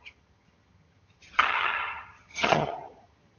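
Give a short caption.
Chef's knife dicing raw potatoes on a wooden chopping board.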